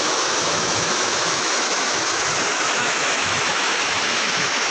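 Mountain stream rushing and splashing over boulders in a small white-water cascade: a steady, dense rush of water close by.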